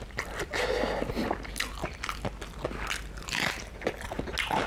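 Close-miked eating: a raw cabbage leaf torn off and bitten, with crisp crunching bites and chewing clicks, the loudest crunch about three and a half seconds in.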